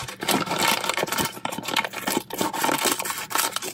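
Scissors cutting open a plastic foil minifigure bag: a run of irregular crisp snips and crinkling of the foil.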